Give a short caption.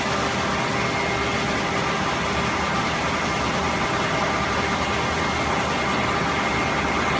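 Aluminium-shell induction melting furnace in operation: a steady, loud industrial hum with several constant whining tones over it.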